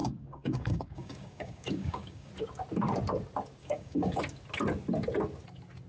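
Small waves slapping against the hull of a small aluminum fishing boat, heard as an irregular run of hollow knocks and splashes.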